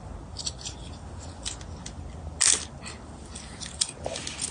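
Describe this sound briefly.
Sharp plastic clicks and snaps from the broken housing and parts of a VEX IQ Smart Motor being pried apart by hand.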